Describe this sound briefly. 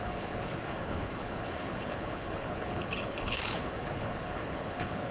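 Small metal screws and a metal bracket clinking and tapping against the inverter's finned aluminium case while it is screwed back together: a few light clicks.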